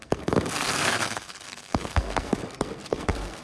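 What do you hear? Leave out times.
40-shot, 25 mm XPLODE Z-Generation firework battery firing. Its brocade-crown shells launch and burst one after another in a long run of sharp bangs.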